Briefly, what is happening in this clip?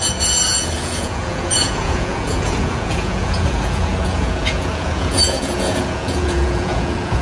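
Bombardier M5000 light-rail tram rolling slowly round a tight curve in street track, with a steady low rumble. Its wheels squeal against the rails on the bend.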